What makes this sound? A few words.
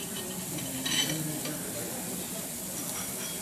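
sizzling meat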